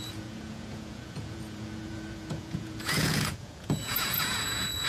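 Cordless drill/driver with a 5/16-inch nut driver bit driving a masonry anchor screw through an iron pipe floor flange into brick, with a short louder burst about three seconds in and a click just before four.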